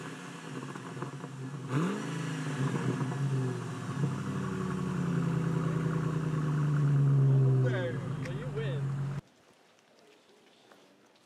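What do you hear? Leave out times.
Jeep Grand Cherokee engine idling.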